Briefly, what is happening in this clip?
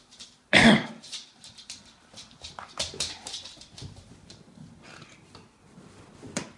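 A bulldog snorting and huffing in short breathy bursts as it noses and paws at balloons.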